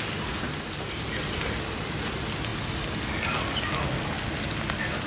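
Ribeye steaks sizzling on a grill grate beside the glowing embers of a homemade double-barrel wood burner: a steady hiss with scattered pops and crackles.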